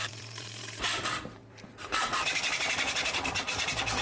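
Hacksaw cutting through a bicycle fork's steerer tube clamped in a saw guide: back-and-forth rasping strokes. They ease off briefly near the middle, then run fast and steady to the end.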